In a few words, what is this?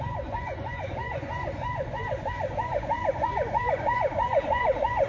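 siren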